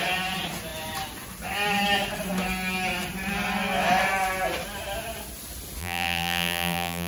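A flock of ewes bleating loudly, many calls overlapping, in three waves with short lulls between them. It is the excited calling of sheep that are about to be fed grain corn.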